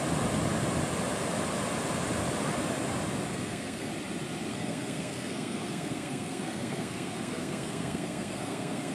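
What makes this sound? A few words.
ocean surf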